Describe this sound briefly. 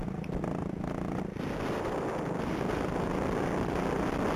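Racing ride-on lawnmower engine heard onboard, run hard at high revs.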